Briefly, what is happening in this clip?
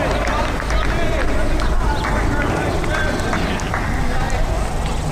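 Open-air ambience on a cricket field: wind rumbling on the microphone, with distant players' voices calling across the ground and a scatter of short clicks.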